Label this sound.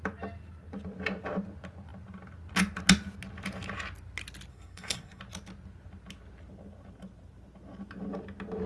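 magnetic balls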